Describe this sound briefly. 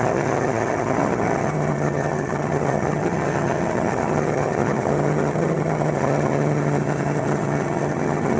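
Turbocharged VW Beetle engine pulling hard on track.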